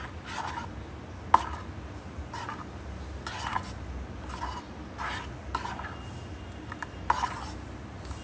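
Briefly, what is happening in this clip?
Metal spoon stirring thick mango pulp in a bowl: a wet swishing, with sharp clicks at irregular intervals where the spoon knocks against the bowl, several of them loud.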